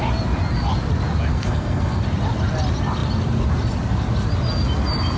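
Outdoor ambience: scattered bird chirps over a low steady rumble of wind or distant traffic, with one sharp click about one and a half seconds in.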